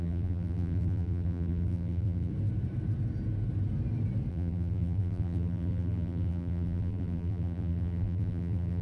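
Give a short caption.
Jet engines of a Ryanair Boeing 737 at takeoff thrust heard from inside the cabin during the takeoff roll: a loud, steady rumble with a low hum underneath.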